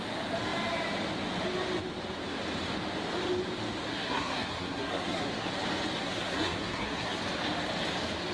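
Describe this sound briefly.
Steady, even rumble and hiss of a long escalator running upward, carrying on without a break as the ride reaches street level, where outdoor city noise joins it.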